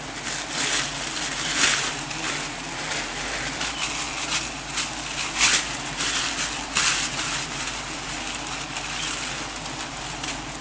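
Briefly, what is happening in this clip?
Steady buzzing hum of a wild giant honeybee colony on its open hanging comb.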